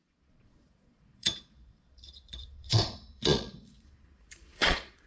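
Wrench tightening the cylinder-head nuts of a moped engine: four sharp metallic clicks, the second and fourth loudest, with faint ticking between them.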